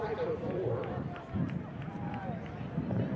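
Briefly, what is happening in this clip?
Indistinct chatter from spectators and nearby people.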